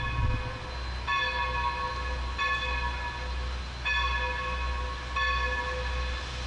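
Steam locomotive bell on New Hope & Ivyland 2-8-0 Consolidation #40 ringing steadily, one strike about every second and a half, over a steady low rumble.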